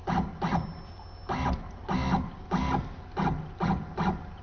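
The Z-axis stepper motor on a CNC router jogs the spindle downward in short repeated moves, about two a second, each a brief whir. The end mill is being stepped down to touch the spoilboard to set the Z zero.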